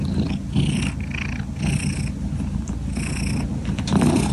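Domestic cat purring softly while it is stroked, with faint rustles of a hand brushing over its fur about once a second.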